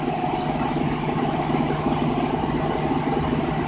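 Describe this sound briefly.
Steady low mechanical hum, like a motor or appliance running in the background.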